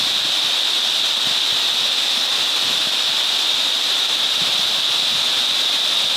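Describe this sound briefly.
Small mountain waterfall cascading down a rock face, a steady, unbroken rush of water.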